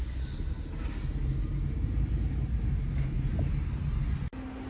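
Low, steady rumble of a car driving on city streets, heard from inside the cabin. It cuts off suddenly near the end, giving way to a quieter hum.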